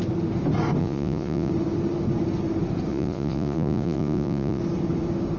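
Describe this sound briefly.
Steady drone of an Airbus A330-200 taxiing on idling engines, heard inside the cabin, with a constant hum tone over a low rumble. A few light thumps break in.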